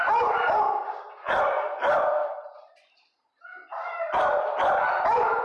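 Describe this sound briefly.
Dog barking in repeated loud runs of barks.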